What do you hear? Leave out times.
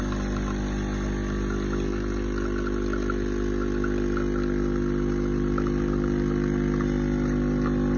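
Solis espresso machine's pump humming steadily while it pulls a shot at about 8 bar of brew pressure.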